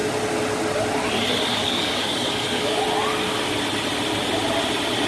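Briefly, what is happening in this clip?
Woodtech FSM5020C four-sided moulder's spindle motors being switched on one after another, each winding up in pitch and settling into a steady machine whine.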